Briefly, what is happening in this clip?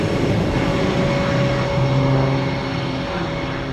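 MXS-RH aerobatic single-engine propeller plane flying a display.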